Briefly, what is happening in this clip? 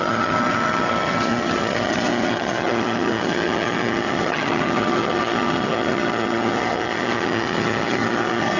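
Steady electrical buzz made of several held tones, the lowest one cutting in and out.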